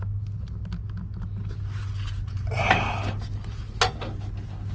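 Light hand-handling sounds of tools at a work surface: scattered small clicks, a short swish about three seconds in and a sharp click just after, over a steady low hum.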